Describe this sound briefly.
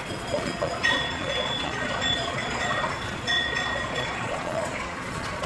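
Steady rain hiss.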